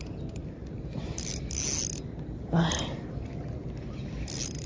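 Ultralight spinning reel being cranked to bring in a freshly hooked fish. A mechanical whirr comes and goes in uneven spells.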